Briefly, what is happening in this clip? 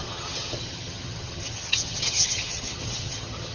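Hands rubbing and brushing close to a binaural microphone.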